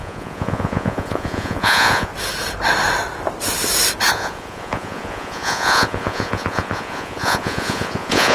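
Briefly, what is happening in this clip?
Gunfire.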